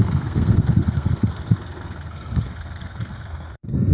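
New Holland 3230 tractor's diesel engine running under a full trailer load of paddy straw as it drives past, the sound fading as it moves away. Near the end the sound cuts out abruptly and comes back loud.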